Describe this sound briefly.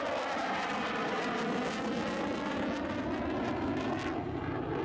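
Jet noise from a Dassault Rafale's twin Snecma M88 engines as it flies past low during a display, loud and steady.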